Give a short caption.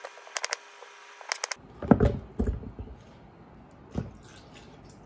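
Small clicks and taps as sliced strawberries are picked up off a wooden cutting board.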